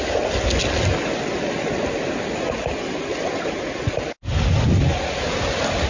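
Sea surf washing onto a sandy beach, a steady rush of water with bursts of low rumble. The sound cuts out for an instant just before four and a half seconds in.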